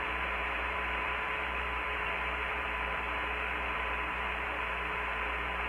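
Steady hiss and hum of the Apollo 15 air-to-ground radio link, an open channel between transmissions, with a thin steady tone under the hiss.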